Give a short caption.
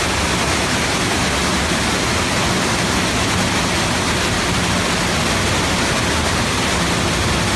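Several thin waterfalls pouring down a rock cliff: a steady, even rush of falling water.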